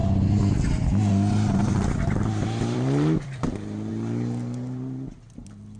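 Rally car passing at full speed. Its engine revs rise through a gear, dip sharply at a gearshift about three and a half seconds in, and climb again before fading as the car goes away.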